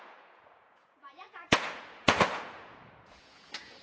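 Small firecrackers exploding on a paved street: one sharp bang about halfway through, then two more in quick succession, each with a short echo.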